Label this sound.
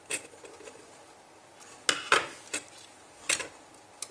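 terminal block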